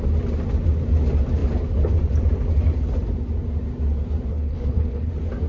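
Scania OmniCity double-decker bus (CN230UD chassis, five-cylinder diesel with ZF Ecolife six-speed automatic) driving along, its engine and drivetrain running steadily with a heavy low rumble and road noise, heard from inside the upper deck.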